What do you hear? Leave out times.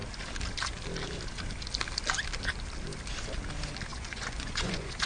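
Wild boars, a sow and her striped piglets, giving short low grunts as they root and feed, among many small clicks and crunches from the ground.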